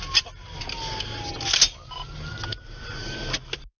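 Police siren wailing, its pitch sliding slowly down and then back up, over the engine and road rumble of a moving car, with a few short clicks. The sound cuts off abruptly just before the end.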